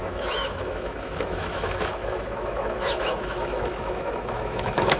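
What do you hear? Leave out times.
RC rock crawler crawling slowly over boulders: the faint whine of its Hobbywing 1800kv brushless motor and geared drivetrain under a steady hum, with scattered scrapes and clicks of tyres and chassis on the rock.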